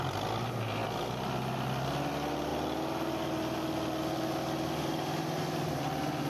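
Belarus tractor's diesel engine running loudly under load as it pulls a trolley piled with sugarcane. Its pitch rises slightly about two seconds in, then holds steady.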